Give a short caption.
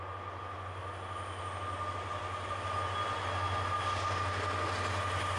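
An EMD SD40-2 diesel locomotive with a 16-cylinder 645 engine approaches at speed, its low engine rumble and a steady high whine growing louder.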